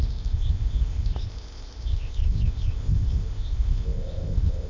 Kelling Heath, Unnamed Road, Holt, UK - Kelling Heath by Ali Houiellebecq
Listening to birds - mainly wood pigeons - in the June sunshine during Lockdown in North Norfolk in the UK. Recording made by sound artist Ali Houiellebecq.